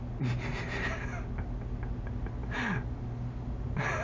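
A person chuckling: three short breathy sounds that fall in pitch, the last one loudest, over a steady low hum.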